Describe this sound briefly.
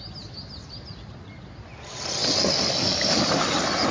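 Small birds chirping over a steady low outdoor rumble.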